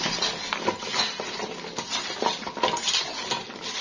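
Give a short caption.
Chopped pumpkin and green beans being tossed and mixed by hand in a stainless steel bowl, the pieces knocking and scraping against the metal in a steady run of irregular clicks and clatters.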